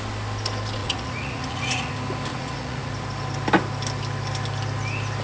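Small solar-powered computer fan running with a steady low hum, just wired up and spinning. A light knock of handling against the wire cage comes about two-thirds through, and a few faint short high chirps sound over it.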